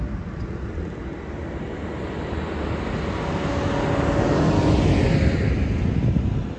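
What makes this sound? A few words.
tractor engine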